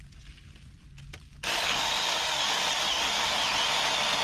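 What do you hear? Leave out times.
Small battery-powered mini chainsaw cutting through overhead tree branches, in two runs.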